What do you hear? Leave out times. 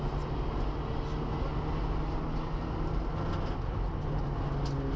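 Rally car engine running hard at fairly steady revs, heard from inside the cabin over loud tyre and road noise, with a few sharp ticks.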